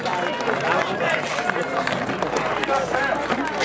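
Many voices talking and calling out at once, close by and overlapping: baseball players chattering with each other as they come off the field.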